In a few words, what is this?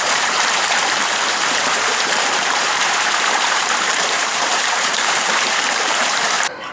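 noise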